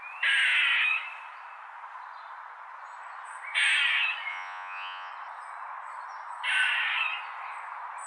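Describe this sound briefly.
Squirrel calling.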